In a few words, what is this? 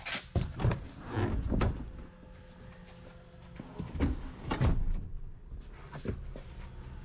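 car engine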